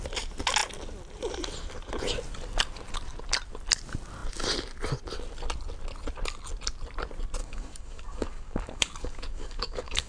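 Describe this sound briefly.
Crunching bites and chewing of pan-fried pork buns (shengjian bao), a dense run of short, sharp crackling clicks throughout.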